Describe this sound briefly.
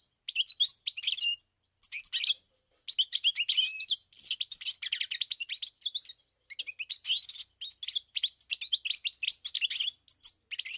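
European goldfinch singing: long runs of fast twittering notes, broken by short pauses.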